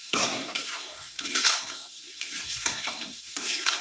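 A spoon stirring and scraping a drumstick-and-potato sabzi in a kadhai in irregular strokes while it fries, with the oil sizzling underneath.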